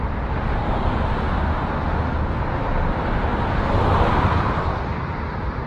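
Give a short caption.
Road traffic on a street.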